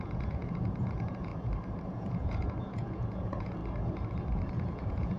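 Steady low rumble of a car on the move, heard from inside the car: road and engine noise.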